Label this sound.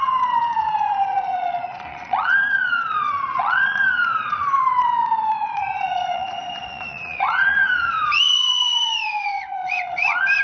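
siren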